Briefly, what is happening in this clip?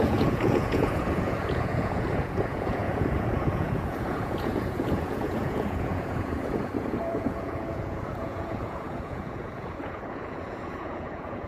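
Low rumble of a distant freight train, fading slowly, mixed with wind noise on the microphone.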